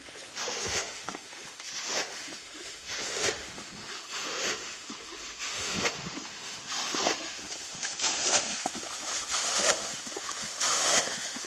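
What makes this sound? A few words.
water splashing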